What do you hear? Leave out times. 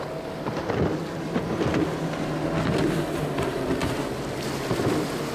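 Single Yamaha outboard on a flats skiff running at speed, a steady drone.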